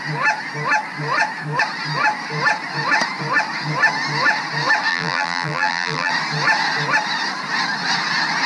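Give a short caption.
Snow geese calling.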